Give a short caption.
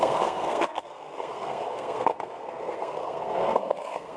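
Skateboard wheels rolling over smooth concrete, a steady rumble heard close to the board that swells and fades.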